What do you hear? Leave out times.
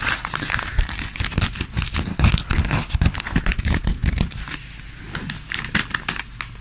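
Fingers scratching dried strawberry pulp and seeds off newspaper, the paper crinkling and rustling in a run of small scratches and crackles.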